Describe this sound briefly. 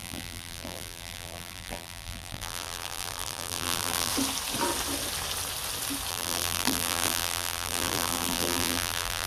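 Food sizzling in hot oil in a cooking pot, with a spatula stirring and scraping against the pot now and then.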